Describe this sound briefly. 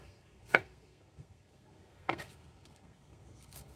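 Large kitchen knife cutting the rind off a whole pineapple on a wooden cutting board: scraping strokes through the tough skin, with sharp knocks at irregular intervals as the blade strikes the board.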